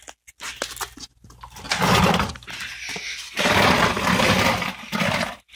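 Aluminum dirt can on rollers being pulled out from under an industrial vacuum and handled: a few light knocks, then two bursts of metal scraping and rattling, the second longer and loudest.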